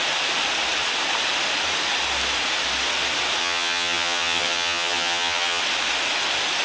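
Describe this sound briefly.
Waterfall: falling water making a steady, even rushing sound that does not change.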